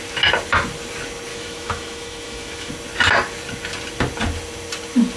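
Handling clicks and knocks of wooden spinning-wheel parts as the flyer and bobbin are lifted off a Saxony wheel: a few light clicks near the start and one sharper knock about three seconds in.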